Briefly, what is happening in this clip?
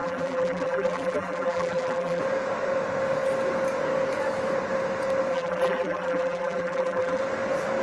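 Steady mechanical drone of ice-arena machinery, a constant hum with one strong held tone over an even rushing noise.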